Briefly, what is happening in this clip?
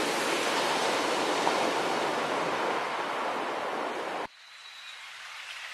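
Forest ambience.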